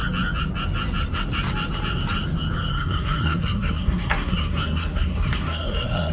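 A frog calling in a continuous rapid pulsing trill, with a few sharp clicks over it.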